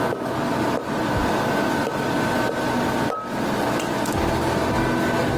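Spatula knocking and scraping against a stainless steel bowl as strawberry gelée is scraped out of it: about six light knocks with a short ring, spaced roughly half a second to a second apart, over a steady hum.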